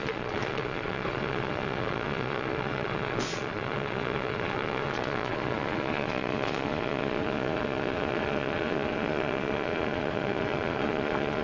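Heavy diesel truck engine running steadily, with a short sharp air hiss about three seconds in and a steady higher whine joining about halfway through.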